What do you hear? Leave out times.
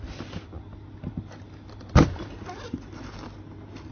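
A cardboard collectible box being handled and opened by hand: cardboard rustling and scraping.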